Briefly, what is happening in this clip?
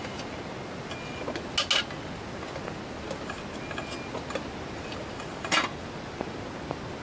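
Metal parts of a brass Optimus 1200M pressurized kerosene lantern clinking as it is handled and turned.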